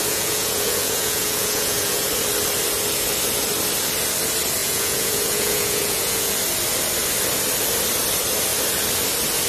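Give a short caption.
Electric abrasive cut-off saw (drop saw) grinding through steel: a steady, loud motor-and-disc noise.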